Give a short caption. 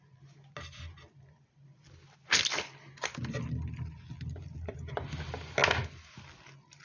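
Squishy stress toy filled with water beads being torn open and squeezed by hand.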